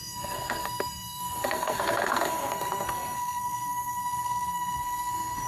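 Axial SCX10 radio-controlled scale crawler climbing loose dirt: a steady, high electric whine from its drive. Two bursts of crunching and clicking come as the tyres grip and slip on gravel, one right at the start and one about one to two seconds in. The whine carries on steadily after them.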